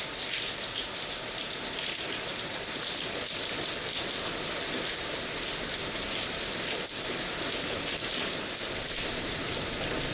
Le Fau, France - The sleet shower evening
During all the evening, a brutal sleet shower is falling on a small very solitary hamlet named Le Fau, in the Cantal mountains. From the front of a small degraded building, water is falling on the ground.